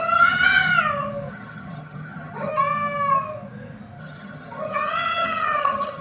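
Cat yowling: three long, drawn-out meows about two seconds apart, each rising and then falling in pitch, the first the loudest. It is the threatening caterwaul of cats facing off.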